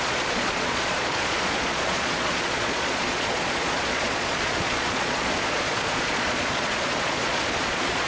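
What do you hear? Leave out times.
Steady rush of running water, an even hiss with no breaks.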